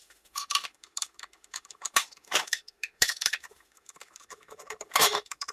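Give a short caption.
Sharp metallic clicks and clinks of screws being taken out with a screwdriver and set down.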